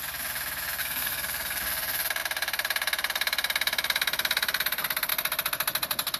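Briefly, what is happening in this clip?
Sears garden tractor's 6 hp single-cylinder air-cooled diesel engine running steadily.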